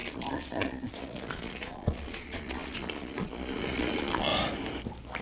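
Close-miked bites and chewing of crispy fried chicken, with many short crunches of the coating.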